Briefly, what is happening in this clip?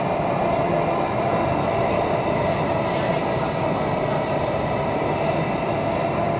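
Delhi Metro Magenta Line train running at speed, heard from inside the carriage: a steady running noise with a steady whine, unchanging throughout.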